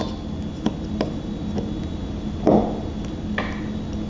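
Snap ring pliers working a snap ring onto a rocker arm trunnion: a handful of small, sharp metallic clicks spread out, the loudest about two-thirds of the way through, as the ring is worked into its groove.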